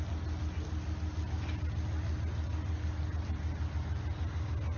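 Fishing boat's engine running steadily, a deep, even drone with a constant hum.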